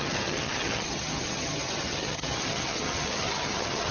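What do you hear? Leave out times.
Waterfall pouring into a pool.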